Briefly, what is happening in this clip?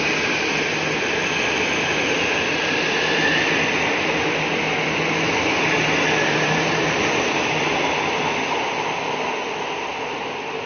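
KTM ETS electric train pulling out and accelerating past the platform.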